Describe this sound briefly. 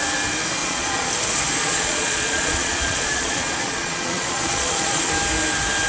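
Samsung Jet VS70 cordless stick vacuum running on low over thick carpet: a steady motor whine with several held tones over a hiss of air and grit, as kitty litter and dirt are drawn up out of the pile.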